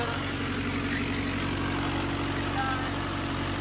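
Mahindra Yuvo 585 DI tractor's four-cylinder diesel engine running steadily under load, driving an 8 ft rotavator set fully down into the soil.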